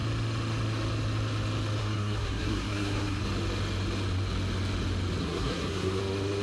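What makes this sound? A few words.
motorcycle engine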